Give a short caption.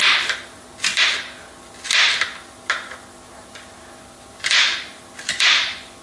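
A small serrated kitchen knife chopping carrot on a plastic cutting board.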